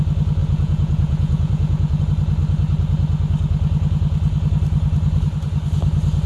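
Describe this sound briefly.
An engine running steadily at an even speed, with a low-pitched sound that eases slightly a few times.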